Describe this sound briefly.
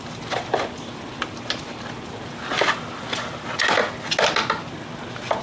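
Scattered clicks and knocks of hard plastic parts being handled as a Poulan Pro PPB100 gas trimmer's fuel tank is worked loose from the engine and carburetor, over a faint steady hiss.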